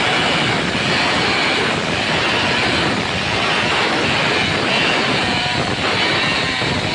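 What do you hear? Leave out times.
Stihl two-stroke chainsaw running steadily under load, its bar buried in a log as it cuts a long groove through the wood.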